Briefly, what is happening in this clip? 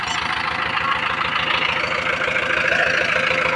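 Mahindra 585 tractor's diesel engine idling steadily, its firing pulses beating evenly.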